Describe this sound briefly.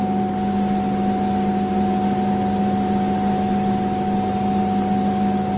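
Electric blower motor of a diesel foundry burner's service cart running with a steady hum on several fixed pitches.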